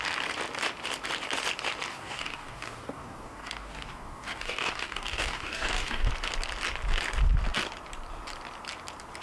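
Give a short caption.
Hands rummaging among and handling small parts and plastic: crinkling, rustling and light clicks.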